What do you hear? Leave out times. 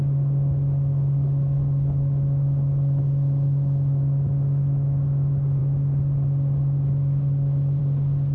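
A boat's outboard motor running at a steady speed, loud and even in pitch.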